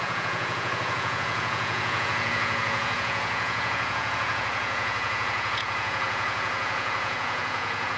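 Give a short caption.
A few clicks.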